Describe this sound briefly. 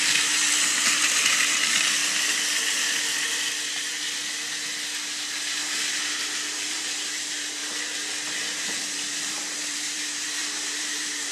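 Battery-powered Plarail toy train, a Hitachi E653 series model, running on plastic track: a steady high motor and gear whine with the wheels rattling on the track.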